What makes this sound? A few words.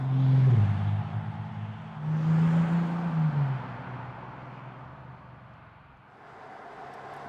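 car engine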